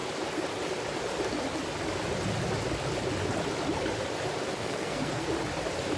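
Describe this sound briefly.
Shallow, rocky creek running over stones, a faint steady flow of water.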